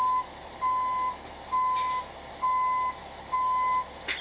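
Rollback tow truck's back-up alarm beeping as the truck reverses: a single steady tone, about half a second on and half off, roughly once a second, six times, with the truck's engine running low underneath.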